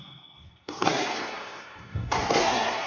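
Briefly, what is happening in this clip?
Squash rally.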